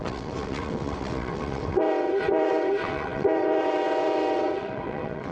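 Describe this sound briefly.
Model train running on metal track, heard from on board.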